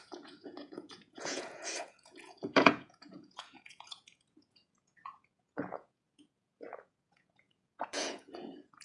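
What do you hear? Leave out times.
Close-miked eating and drinking mouth sounds.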